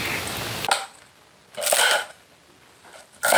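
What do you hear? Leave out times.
Cleaver chopping green onion on a wooden cutting board.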